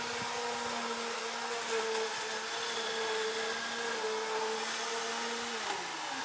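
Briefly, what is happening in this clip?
Corded electric grass trimmer running steadily, its motor giving a high whine over the noise of the line cutting through long grass.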